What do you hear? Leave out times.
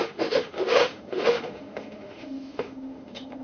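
Crunching and chewing of hard chunks of an arrowroot starch mix.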